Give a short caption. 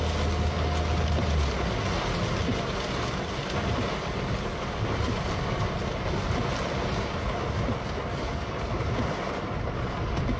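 Heavy rain on a car, heard from inside the cabin as it moves along a wet road.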